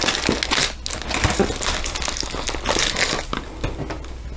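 Plastic packing tape crinkling and tearing as it is peeled off a cardboard box by hand, in irregular crackles that are busiest in the first second.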